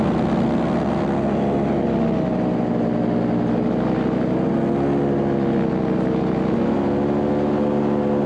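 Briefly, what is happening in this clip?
Paramotor engine and propeller running hard through the take-off run and climb.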